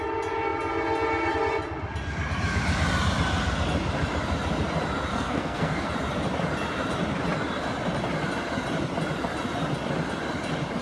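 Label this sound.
passenger train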